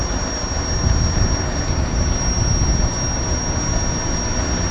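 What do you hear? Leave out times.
Wind buffeting on the microphone and the rumble of the Gotway MCM4 electric unicycle's tyre rolling over a paved path, with a thin steady high whine throughout.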